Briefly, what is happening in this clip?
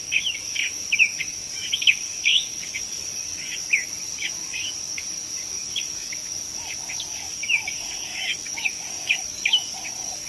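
Wild birds chirping and calling, many quick high notes throughout, over a steady high-pitched whine.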